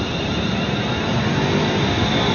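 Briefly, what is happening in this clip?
London Northwestern Railway electric multiple unit moving off along the platform, its traction motors whining over the rumble of the wheels, growing louder as it picks up speed.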